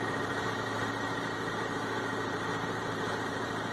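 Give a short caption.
Tractor engine and the fan heads of a tractor-drawn multi-fan orchard air-blast sprayer running steadily while spraying, a steady hum with a high whine.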